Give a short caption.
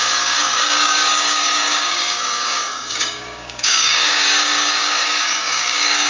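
Chicago Electric benchtop tile saw's blade grinding through tile in four passes.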